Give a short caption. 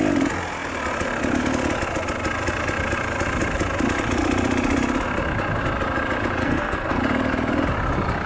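Dirt bike engine on an enduro trail, its revs rising and falling in repeated short bursts as the rider opens and closes the throttle over rough ground.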